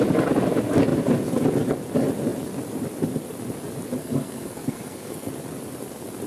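A loud clap of thunder just after the start, crackling and rumbling for about three seconds before dying down, over steady rain on a car window. Another rumble of thunder swells up at the very end.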